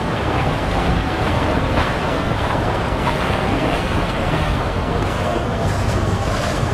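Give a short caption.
Rushing and splashing water from a raft ride down a water slide.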